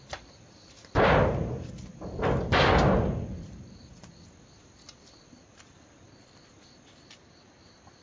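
Two loud crashes about a second and a half apart, each dying away over about a second, as pieces of an old house come down during demolition. Insects trill steadily behind.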